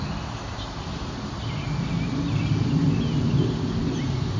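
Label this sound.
bird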